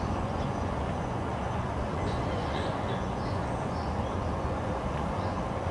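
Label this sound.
ambient noise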